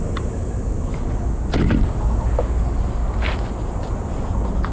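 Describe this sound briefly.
Handling noise on an FPV drone's GoPro microphone as the drone is set down on the ground.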